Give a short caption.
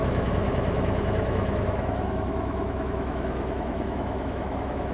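Indesit WIL 85 front-loading washing machine on a fast spin with an unbalanced load of two wet towels: a loud, dense rattling and thumping of the drum and cabinet, running hard throughout.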